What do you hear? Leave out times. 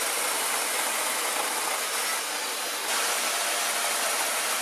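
Electric chainsaw running steadily and cutting into a poplar log.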